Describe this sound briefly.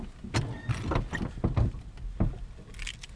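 Irregular clicks, knocks and rustles of a pilot handling controls and gear in a light aircraft's cockpit, with no engine running.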